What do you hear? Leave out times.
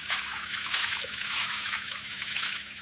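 Dry rice stubble and straw rustling and crackling steadily under footsteps through a harvested paddy field.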